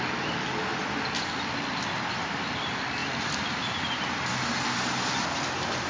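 Outdoor street ambience: steady traffic noise with a few faint clicks.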